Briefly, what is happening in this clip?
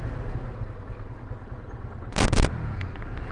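Motorcycle engine running at low speed, a steady low rumble.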